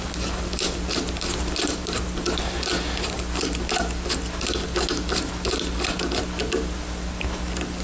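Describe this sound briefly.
A screwdriver turning a thin, freshly oiled screw into the frame of a 1920s Monroe model K mechanical calculator.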